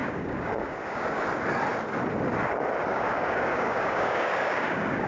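Steady rush of wind on a helmet camera's microphone during a downhill ski run on groomed corduroy, mixed with the hiss of skis sliding on the snow.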